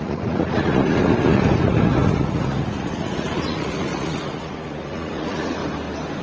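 Wind on the microphone and engine and road noise from a moving three-wheeler, easing about three seconds in to the steady background noise of a railway station.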